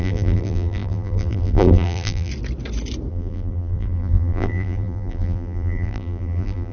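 A car door shut with a single heavy thump about two seconds in, amid keys jangling and clicking. Two faint short high beeps follow later.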